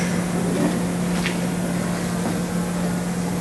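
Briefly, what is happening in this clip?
A steady low mechanical hum, with a few light clicks and taps scattered through it.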